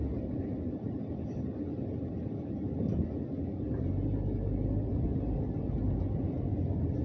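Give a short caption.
Steady low engine and road rumble heard from inside a car's cabin as it drives slowly.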